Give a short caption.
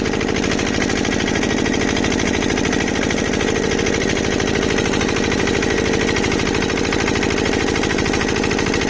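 Single-cylinder diesel engine of a water pump set running steadily with a rapid, even chugging. It is running with its gasket blown and smoke leaking out, which the owner takes for a failed gasket.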